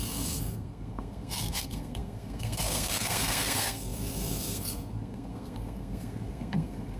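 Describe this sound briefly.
Kitchen handling sounds at a stainless-steel sink: ceramic bowls being moved and set down, making scattered knocks and clinks.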